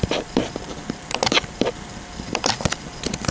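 Computer mouse and keyboard clicking: about eight short, irregularly spaced clicks over a faint steady hiss.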